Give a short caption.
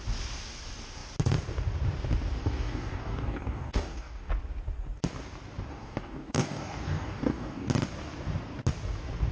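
Fireworks display.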